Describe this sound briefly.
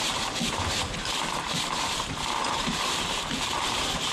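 Chain-cleaning brush scrubbing a KTM 890 Duke R's WD-40-wet drive chain at the rear sprocket: rapid, even back-and-forth rubbing strokes that repeat without a break.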